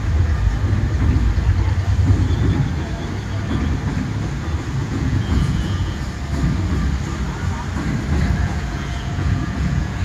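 A low, uneven rumble that rises and falls in loudness, with faint distant voices.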